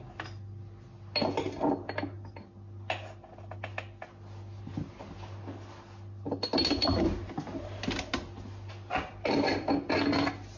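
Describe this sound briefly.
Clinks, taps and knocks of coffee-making gear: grounds scooped from a glass jar, the portafilter tapped and tamped, and a sharp knock as it goes into the machine.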